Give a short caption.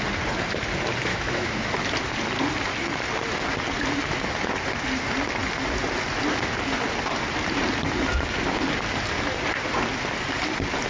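Steady rushing of a muddy river in flood, swollen after heavy rains, with scattered light ticks over it.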